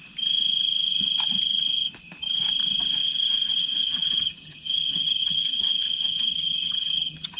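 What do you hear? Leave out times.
A night-calling animal trilling.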